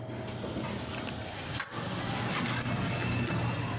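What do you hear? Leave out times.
Goldstar LVO elevator car with a steady low hum.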